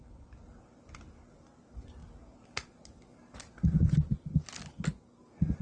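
Handling noise of a condenser microphone and its XLR cable: a few light clicks, then a cluster of dull low thumps about three and a half seconds in and a second pair near the end as the microphone is moved and stood on its base.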